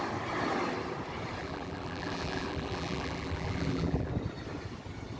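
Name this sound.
freight train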